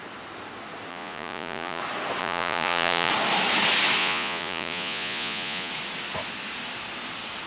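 A vehicle passing on the wet road, its tyre hiss swelling up to a peak about halfway through and then fading away.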